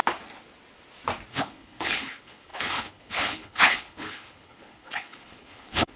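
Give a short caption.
Wood being worked and handled: irregular sharp knocks and taps.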